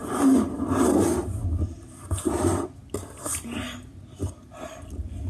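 A boy's grunts and heavy breaths, his mouth full of sour candy, strained by the sourness, in a few short bursts with quiet gaps between them; the loudest come about half a second in.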